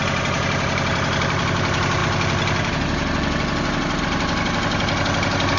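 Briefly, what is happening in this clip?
Engine of an articulating boom lift running steadily, its sound shifting several times as the boom is worked and the basket is raised.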